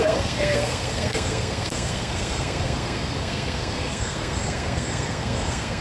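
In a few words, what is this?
distant voices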